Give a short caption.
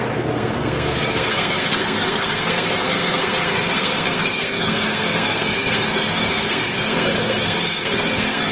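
Meat saw cutting through lamb carcass bone.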